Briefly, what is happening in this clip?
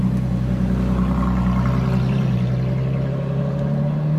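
Ferrari LaFerrari's V12 engine running at low revs as the car pulls away past the listener.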